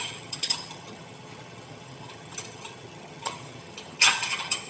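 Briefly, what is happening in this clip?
Scattered sharp metallic clicks and clinks of a wrench working the cam bolt on a Kohler single-cylinder engine block, snugging it back up after the cam has been set.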